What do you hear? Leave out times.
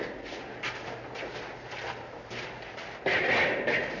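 Cavers wading and scrambling through a wet cave passage: irregular splashes of water with knocks and scrapes of boots and gear on rock.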